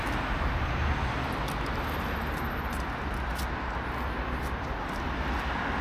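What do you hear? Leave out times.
Road traffic on a city avenue.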